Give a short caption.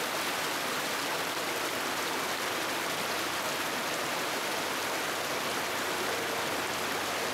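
Forest stream rushing steadily over rocks in small rapids.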